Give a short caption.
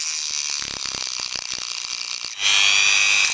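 Small handheld rotary tool with a cutting disc running against a phone circuit board, cutting out the SIM card reader. Its high whine rises as the tool spins up.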